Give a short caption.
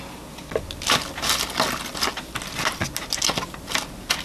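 Food-prep handling noise at a kitchen counter.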